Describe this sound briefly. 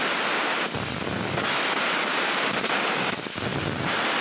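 Electric arc welding on a steel ship hull seam: a loud, steady hissing crackle that starts abruptly and keeps going with only small dips.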